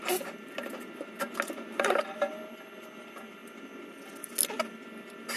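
Knife cutting up a raw whole chicken on a plastic cutting board: scattered clicks and knocks of blade and board as the carcass is handled, over a faint steady hum.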